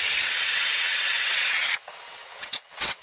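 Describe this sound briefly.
Hand-held gas torch hissing while the corner joints of a brass plate mount are soldered, with scattered clicks and taps of metal being handled.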